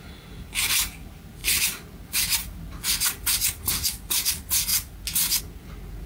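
Magic: The Gathering cards sliding against each other as they are flicked from one hand to the other one at a time: about a dozen short, soft swishes, quickening in the middle and stopping a little before the end.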